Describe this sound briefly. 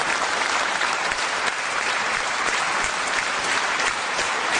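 Audience applauding steadily, with many hands clapping.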